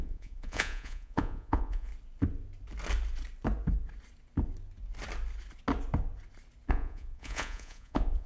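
A tarot deck being shuffled by hand: irregular quick slaps and rustles of cards, several a second, mixed with dull thumps of the deck against the hands or table.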